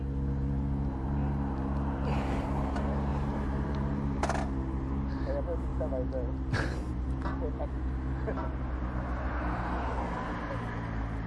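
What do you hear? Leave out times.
Sport motorcycle's inline-four engine idling steadily close to the microphone, with faint voices and a few sharp clicks over it.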